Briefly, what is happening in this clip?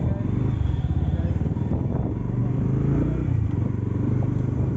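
Bajaj Pulsar NS200's single-cylinder engine running as the motorcycle is ridden slowly through traffic, the revs rising and easing a few times.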